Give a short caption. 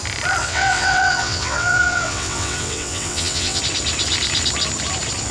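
Rural village ambience: a steady high insect trill.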